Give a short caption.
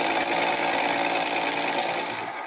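Sieg SX2P mini milling machine running at 600 RPM with a 16 mm cutter, facing the port face of a Stuart half beam engine cylinder casting 10 thou per pass.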